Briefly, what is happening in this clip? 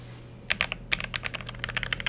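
Typing on a modded Keychron K4 V2 mechanical keyboard: stock Gateron Red linear switches lubed with Krytox 205 and 105, and tuned, lubed stock stabilizers, with a tape mod and PE foam mod.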